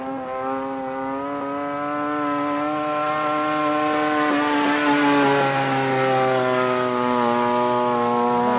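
RCGF 30cc two-stroke gas engine with a Pitts-style muffler and an 18x8 propeller, running at steady throttle on a radio-controlled Sbach 342 in flight. The drone grows louder toward the middle and its pitch drops a little about halfway through.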